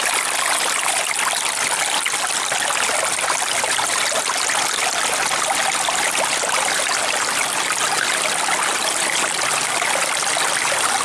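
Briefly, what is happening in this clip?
Water in a shallow irrigation ditch trickling and babbling steadily over mud and weeds.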